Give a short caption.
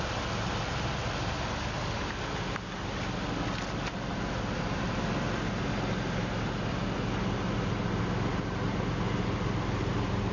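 Exhaust of a 2000 Jeep Grand Cherokee's 4.0-litre inline-six idling steadily, heard at the rear of the vehicle.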